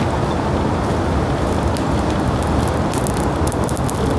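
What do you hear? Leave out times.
Charcoal forge fire crackling and popping over a steady hiss.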